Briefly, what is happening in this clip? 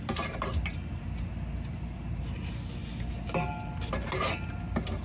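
Irregular clinks and knocks of hard objects being handled, a few with a brief ringing tone, over a steady low hum.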